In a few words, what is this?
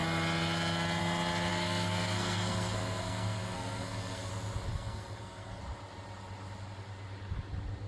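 gyroplane engine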